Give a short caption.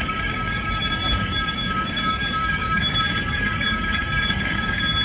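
Railway pedestrian-crossing warning signal ringing steadily, several high pitches at once, over a low outdoor rumble.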